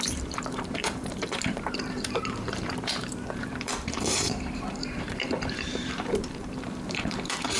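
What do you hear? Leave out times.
Slurping of saucy, cheese-coated spicy instant noodles and wet chewing close to the microphone, with chopsticks clinking on a ceramic plate.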